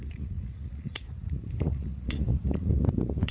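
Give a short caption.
Colour smoke ball hissing as it spews purple smoke.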